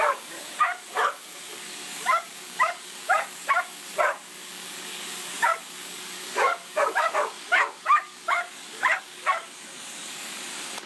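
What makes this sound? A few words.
dog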